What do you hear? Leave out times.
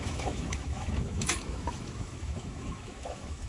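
Low rumble of wind and boat noise on the microphone, with a few short sharp clicks from hands and tools handling the bird.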